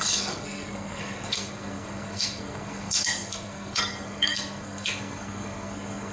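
Spoon and chopsticks clicking and tapping against ceramic bowls during a meal: a dozen or so light, irregular clicks over a steady low hum.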